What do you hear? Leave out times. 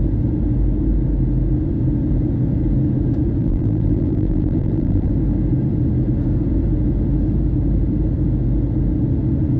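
Steady cabin noise inside a Boeing 737-700 airliner during its descent: the low, even rumble of the engines and the airflow over the fuselage, with a faint steady whine above it and no change throughout.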